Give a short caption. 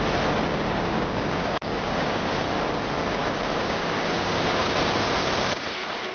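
Jet engine noise of an F-35B hovering on its lift fan.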